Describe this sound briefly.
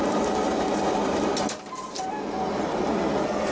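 Forge fire burning with a steady rushing noise, while iron rods are worked in the coals, giving two sharp metallic clicks.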